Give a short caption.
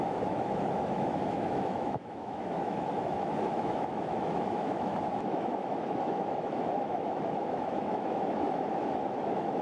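Fast shallow river rushing over rocks, a loud steady rush of whitewater, with two brief dips.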